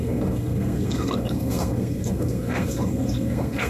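A person drinking from a mug: faint gulping and mouth sounds, then one sharp knock just before the end.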